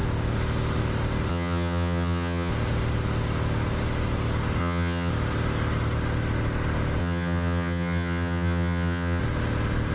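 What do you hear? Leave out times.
Cessna 172's piston engine and propeller drone at steady power in flight, heard from inside the cabin: one even, unchanging hum.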